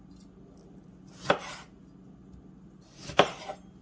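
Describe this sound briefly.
Chef's knife chopping tomatoes on a wooden cutting board.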